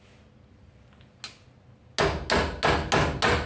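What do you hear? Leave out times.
Runs of quick mallet taps driving the small pin through a new piston and connecting rod of a Hitachi air suspension compressor held in a bench vise.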